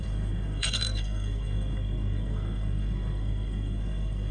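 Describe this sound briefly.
Steady low hum with a few light clinks of a plate or dish.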